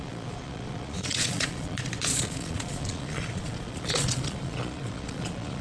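Biting into and chewing a Taco Bell grilled cheese burrito's toasted, cheese-crusted tortilla: a run of crisp crunches about a second in and one sharp crunch about four seconds in, over a low steady hum.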